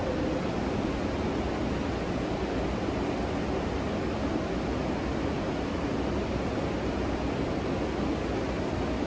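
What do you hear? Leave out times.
Steady rumble of a subway station with a train standing at the platform.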